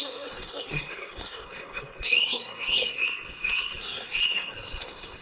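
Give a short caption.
Several songbirds singing at once: a dense chorus of overlapping chirps, whistled notes and short phrases of quickly repeated notes.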